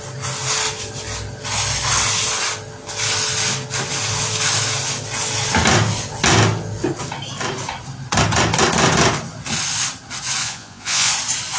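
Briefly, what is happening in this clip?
A slotted nylon spatula rubbing and pressing a chapati around a hot pan: a run of uneven scraping strokes.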